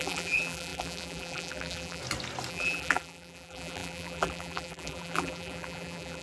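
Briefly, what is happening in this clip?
Tomato and onion paste frying faintly in oil in a steel pot, with a metal spoon clicking and scraping against the pot as it is stirred.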